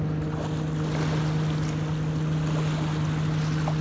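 Small waves washing onto a sandy lakeshore over a steady low hum.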